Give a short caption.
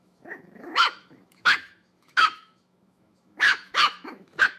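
Small puppy yapping: a quick run of high, sharp barks.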